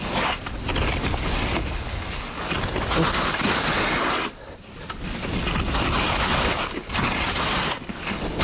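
Wind buffeting a skier's camera microphone during a fast downhill run, mixed with skis hissing and scraping over the snow, the rush swelling and easing as he turns.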